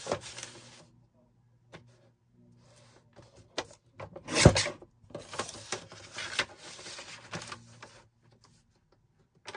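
Paper rustling and sliding as a large sheet of wallpaper is pushed and smoothed into place on a paper trimmer, with one sharp knock about four seconds in.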